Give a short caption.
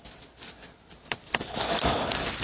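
Irregular rustling and scraping of fabric, with knocks from handling close to the phone's microphone.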